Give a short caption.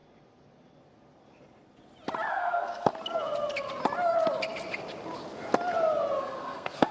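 A hushed tennis stadium.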